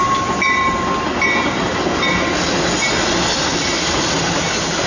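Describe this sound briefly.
Metra commuter train's bilevel gallery coaches passing close at speed, a dense rumble and clatter of wheels on the rails.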